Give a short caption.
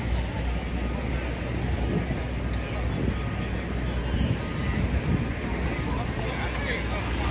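Busy city street.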